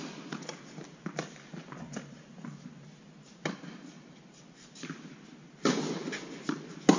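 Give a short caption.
Tennis rally.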